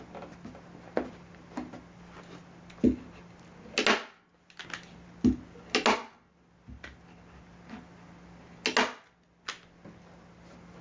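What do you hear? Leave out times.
Manual staple gun firing staples through upholstery fabric into a wooden table frame.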